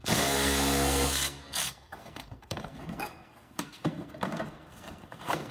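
A cordless power tool runs steadily for just over a second, spinning out one of the 10 mm bolts that hold the plastic splash shield under the car. Scattered clicks and knocks of tool and parts being handled follow.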